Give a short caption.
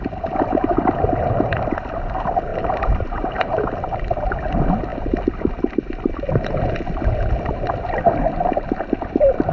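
Muffled underwater sound picked up by an action camera as it moves through the water: gurgling water and bubbles with many short clicks and knocks over a steady hum.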